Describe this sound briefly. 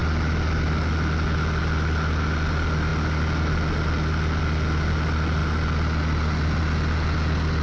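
Light high-wing propeller airplane's engine and propeller droning steadily in cruise, heard from inside the cabin: a constant low hum with higher overtones and no change in pitch or level.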